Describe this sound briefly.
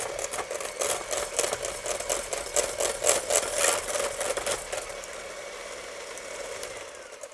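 Electric hand mixer running, its beaters whipping softened butter and egg yolk and clattering against a stainless steel bowl.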